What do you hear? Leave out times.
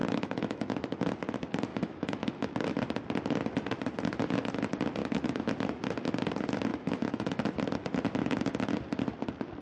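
Fireworks grand-finale barrage.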